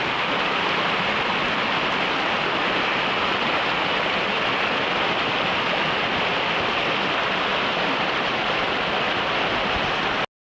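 Shallow stream rushing over rocks in a riffle, a steady water sound that cuts off suddenly near the end.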